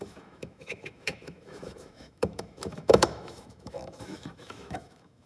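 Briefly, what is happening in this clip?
Hands handling and fitting the plastic dash parts of a Sea-Doo RXT-X/RXP-X 260 gauge cluster: irregular plastic clicks, knocks and rubbing as the cluster's ribbon cable is routed and the housing is pressed into place.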